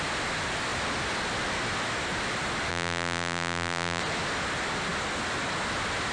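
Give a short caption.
Electric ducted fan of a Freewing MiG-29 model jet in flight, heard from an onboard camera as a loud, steady rush of fan and wind noise with a thin high whine.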